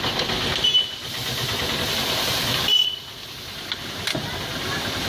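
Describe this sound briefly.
Food sizzling on a large flat griddle (tawa) over a steady low rumble, with a metal spatula clanking and scraping against the pan several times as the mixture is stirred and flipped.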